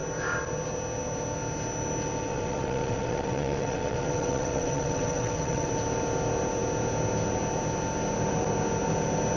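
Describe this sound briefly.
CNC wood lathe running: the spindle spins a wooden cup blank while a boring tool cuts out its inside, a steady machine hum and whine with the hiss of the cut.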